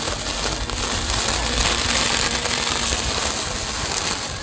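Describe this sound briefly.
Small handheld grass trimmer running steadily with a wavering hum while its spinning head cuts through tall grass with a hissing, crackling sound, with an occasional sharp tick as it strikes stems.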